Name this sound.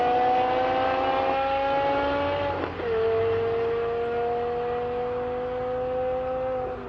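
car engine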